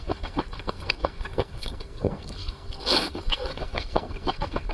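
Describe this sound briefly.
Close-miked eating: biting and wet chewing of sauce-glazed skewered food such as fried chicken and green chili peppers, with dense crackly mouth sounds and a few louder bites.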